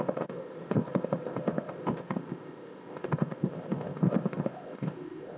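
Typing on a computer keyboard: an irregular run of key clicks, the loudest stroke about half a second in.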